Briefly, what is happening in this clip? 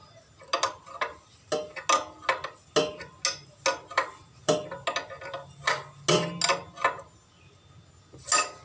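Fast metallic clatter from a diesel engine as it is turned over to test the injection pump after its delivery valve was cleaned.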